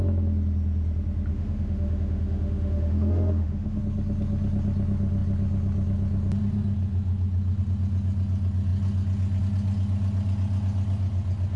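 Scion FR-S's 2.0-litre flat-four boxer engine, fitted with unequal-length headers, running just after starting. About three and a half seconds in it drops to a slightly quieter idle with an even pulsing as the car pulls slowly out of the garage.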